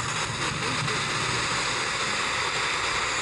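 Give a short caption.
FM radio receiver tuned to 88.8 MHz giving a steady hiss of static: a distant sporadic-E signal fading down into the noise.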